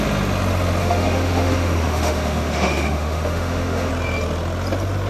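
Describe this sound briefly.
Heavy diesel engine running steadily.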